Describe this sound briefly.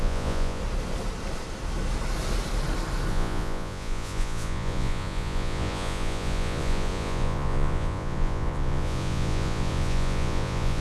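Steady road noise heard inside a car driving on a wet highway: a low rumble of tyres on rain-soaked pavement and the engine.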